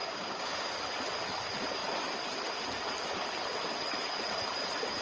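River water rushing steadily over rocks in shallow rapids, an even unbroken rush, with a thin steady high-pitched whine running along with it.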